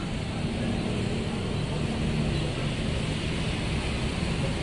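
Street traffic: a steady low rumble of passing vehicles.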